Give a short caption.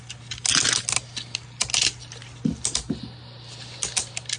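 Sharp plastic clicks and clacks at irregular intervals, over a steady low hum.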